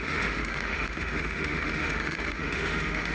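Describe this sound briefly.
Snowmobile engine running steadily at speed, with wind buffeting the microphone.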